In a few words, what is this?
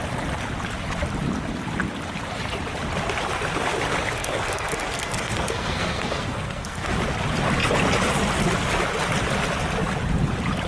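waves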